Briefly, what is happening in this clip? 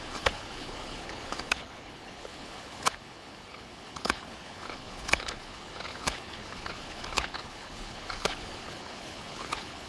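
Fixed-blade knife carving a wooden spoon ladle.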